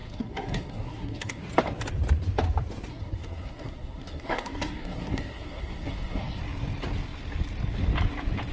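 Mountain bike riding over a dirt trail: a steady low rumble of tyres and wind on the microphone, broken by scattered sharp clicks and rattles from the bike over bumps.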